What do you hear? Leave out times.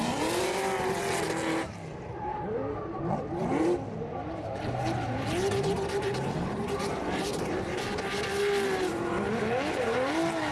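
Two drift cars sliding in tandem, their engines revving up and down as the drivers work the throttle, with tire squeal and screech throughout.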